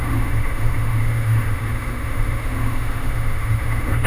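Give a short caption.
Off-road vehicle engine running at low speed.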